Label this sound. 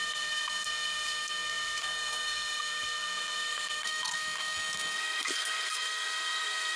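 frame parts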